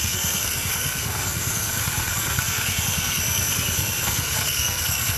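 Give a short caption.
1913 Aultman Taylor steam tractor driving a threshing machine through a long flat belt, engine and thresher running steadily under load with a dense, even low rumble of fast pulses.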